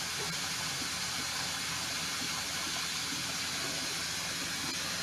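Bathroom sink faucet running steadily, with water pouring into a cup held under the spout.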